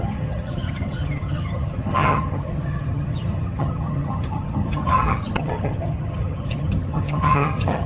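Chickens clucking in three short bursts a few seconds apart, over steady low background noise.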